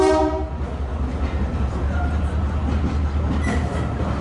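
Class 68 diesel locomotive's Caterpillar V16 engine running with a steady, deep, pulsing drone, heard from the train it hauls, with wheels clicking over rail joints. A short, loud pitched tone sounds in the first second.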